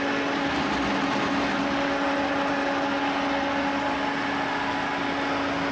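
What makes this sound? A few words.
machine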